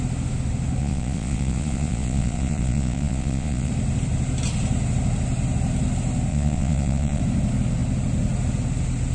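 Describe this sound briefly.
A motor running steadily.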